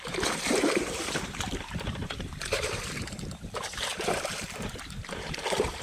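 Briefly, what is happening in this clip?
Wind buffeting the microphone, with water splashing beside the boat as a hooked fish thrashes at the surface by the landing net.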